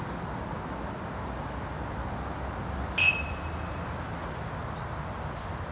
Weststation, Molenbeek-Saint-Jean/Sint-Jans-Molenbeek, Belgien - Wasteland Weststation
A sunny saturday afternoon: working sounds, crickets and birds near the rail tracks. Traffic in the distance.